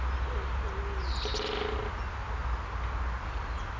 ratingen, frommeskothen, waldfriedhof 02
specht mittags, im hintergrund verkehrsgeräusche der autobahn 44
soundmap nrw:
social ambiences/ listen to the people - in & outdoor nearfield recordings